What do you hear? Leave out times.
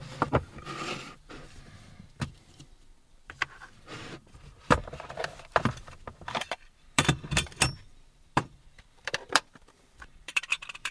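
Metal tins, a plastic case and a gas cartridge being handled and set down on a wooden box lid: a long string of knocks, clinks and light rattles, with a few sharp knocks standing out.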